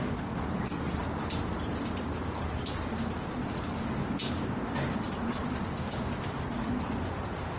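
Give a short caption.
Steady winter rain falling, with individual drops tapping sharply and irregularly close by.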